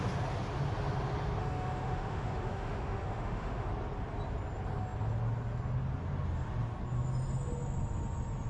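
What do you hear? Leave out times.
NJ Transit Alstom PL42-AC diesel locomotive's horn.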